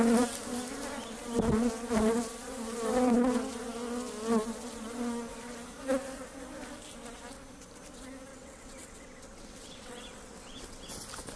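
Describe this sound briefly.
Swarm of honeybees buzzing around open hives.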